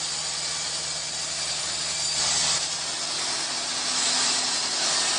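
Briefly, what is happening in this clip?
Sawmill machinery running steadily with a low hum and a hiss; the sound changes abruptly several times.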